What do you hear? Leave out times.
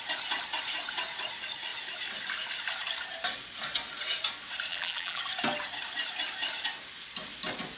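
A utensil stirring gravy in a stainless steel saucepan, scraping the pan in continual strokes with a few sharper clinks, over a light sizzle; milk and turkey broth are being worked into a butter-and-oil roux.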